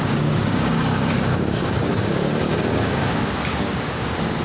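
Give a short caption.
Hot oil sizzling steadily as chicken risoles deep-fry in a wok, under a low rumble of passing street traffic.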